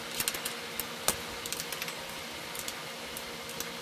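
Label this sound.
bicycle derailleur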